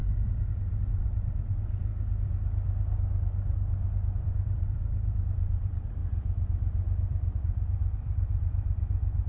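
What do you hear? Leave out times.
Motorcycle engine running steadily at a low cruise, heard from a camera mounted on the bike, with a deep drone and slight rises and falls in revs.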